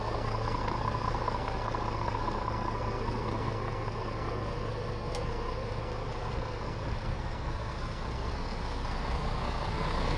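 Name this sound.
truck engine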